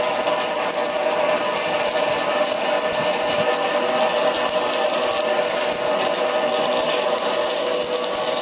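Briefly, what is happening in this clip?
Pressure washer spraying a steady jet of water onto a metal gas grill: a constant hiss of spray with a steady pump hum beneath.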